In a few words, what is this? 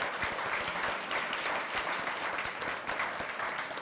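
applause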